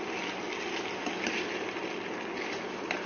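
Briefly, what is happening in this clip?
Diced potatoes sizzling in hot ghee in a steel kadhai while a steel spoon stirs them, with a few sharp clicks of the spoon against the pan. A faint steady low hum sits under it.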